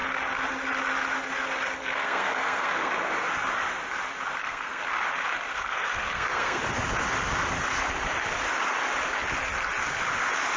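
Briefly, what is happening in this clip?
Skis hissing and scraping over wet snow on a downhill run, with wind buffeting the microphone in low gusts.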